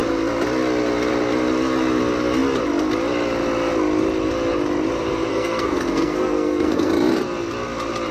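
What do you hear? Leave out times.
Yamaha YZ250 two-stroke dirt bike engine running under load on a trail ride, its pitch rising and falling as the throttle is worked.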